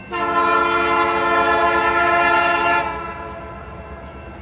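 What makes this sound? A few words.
train horn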